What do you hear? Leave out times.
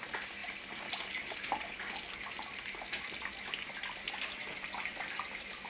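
Rainwater leaking through a window's roller-shutter housing, dripping and trickling steadily into a bucket below, with many small drip ticks over a constant watery hiss.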